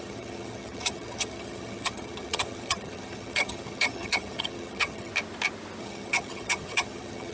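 A series of about eighteen sharp, light taps at an uneven pace, starting about half a second in, over a faint steady low hum.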